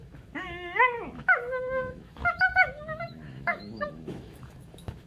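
Siberian huskies 'talking': a run of about five short pitched calls that bend up and down, fading out after about four seconds.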